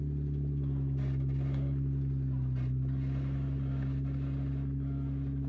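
Jeep Wrangler four-door's V6 engine running steadily at low revs as it crawls over a rock ledge, its pitch dipping slightly and recovering about halfway through.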